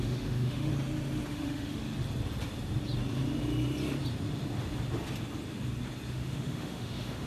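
A motor or engine running steadily with a low hum.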